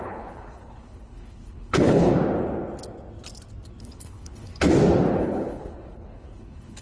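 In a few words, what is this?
revolver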